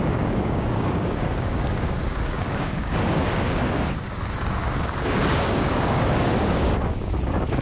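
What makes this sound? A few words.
wind noise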